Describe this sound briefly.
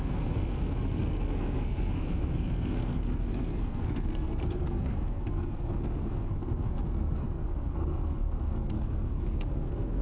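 Car interior road noise: steady low rumble of the tyres and engine while driving, the engine note drifting up and down a little.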